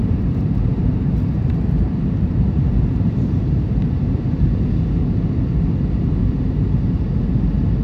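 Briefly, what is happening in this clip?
Steady cabin noise inside an Airbus A320 in flight: a low roar of jet engines and rushing air, heard from a seat beside the wing.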